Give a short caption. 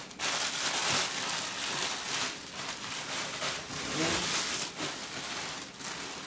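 Plastic bubble wrap crinkling and rustling as it is handled and pulled off a tennis racket, with many sharp crackles in uneven spurts.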